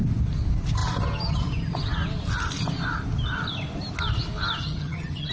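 A crow cawing in a run of about six calls, roughly two a second, starting about one and a half seconds in, with small birds chirping higher up and a low rumble underneath.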